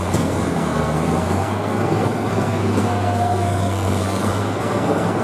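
Several combine harvesters' engines running together in a steady low drone as the machines drive about.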